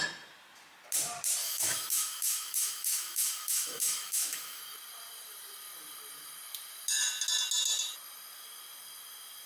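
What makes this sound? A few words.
tap water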